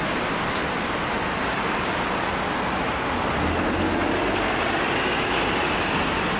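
Steady city traffic noise that swells for a couple of seconds around the middle, as of a vehicle passing, then eases off. A few faint high chirps are heard early on.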